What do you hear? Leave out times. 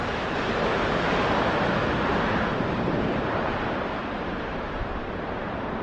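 Boeing 767-300ER airliner landing. Its two jet engines whine thinly as it touches down.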